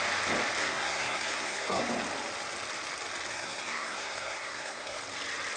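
Beaten egg mixture with chopped vegetables sizzling in hot ghee on a flat iron tawa as it is ladled on and spread out, a steady frying hiss that slowly eases.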